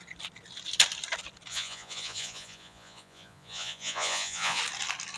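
Thin plastic courier bag rustling and crinkling as a parcel is torn open and an item pulled out, with a sharp click about a second in and the loudest rustling in the second half.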